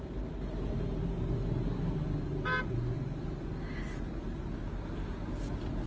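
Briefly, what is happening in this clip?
Steady low road and engine rumble heard from inside a moving car's cabin.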